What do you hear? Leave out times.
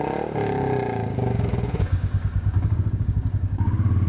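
Royal Enfield Meteor 350's single-cylinder engine running with a rapid, even pulse.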